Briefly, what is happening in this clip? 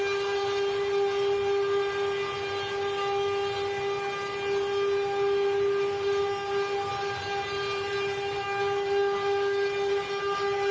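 Six-spindle CNC wood router carving wood: the spindles run with a loud, steady, unbroken whine, over a rough hiss from the bits cutting the wood.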